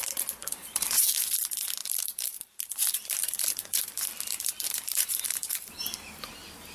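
Foil booster-pack wrapper of a Pokémon trading card pack crinkling and tearing as it is ripped open by hand. It is a run of crisp rustles for about six seconds, with a brief pause about halfway, then it goes quiet.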